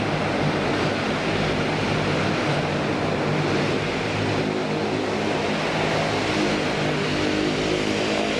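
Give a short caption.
Jet engines of a Boeing 777-200ER airliner running loudly and steadily as it rolls out along the runway after landing, a dense rushing noise with a low hum of engine tones underneath.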